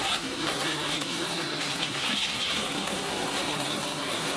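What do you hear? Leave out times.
Small engine of a kids' ride-on tractor running steadily under load while it pulls a homemade plow through dirt.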